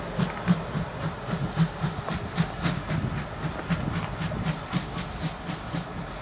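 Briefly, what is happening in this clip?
Hr1 steam locomotive chuffing as it moves slowly away.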